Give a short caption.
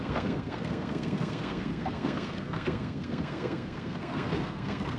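Wind buffeting the microphone over water rushing along the hull of a small plywood sailing skiff under way, with scattered small splashes and ticks.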